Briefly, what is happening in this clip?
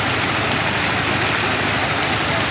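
Floodwater rushing steadily across a road, with a vehicle engine idling underneath as a low, even hum.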